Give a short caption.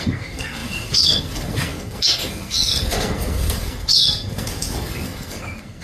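Aviary finches and canaries calling with many short, sharp chirps that fall in pitch, scattered irregularly, with wings fluttering as birds flit about the flights.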